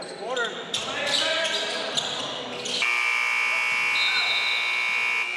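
Basketball bouncing on a gym floor, with players' voices and a short squeak. From about two and a half seconds in, a steady electric buzzer sounds for about two and a half seconds and then cuts off.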